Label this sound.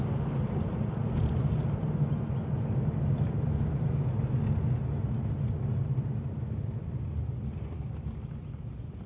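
car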